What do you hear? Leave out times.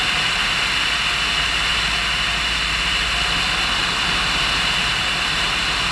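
Propeller aircraft's engine and slipstream heard from on board in flight.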